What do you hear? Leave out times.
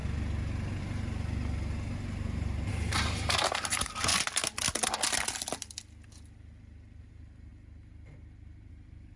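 Car engine running at idle while its tyre rolls over and crushes objects on concrete.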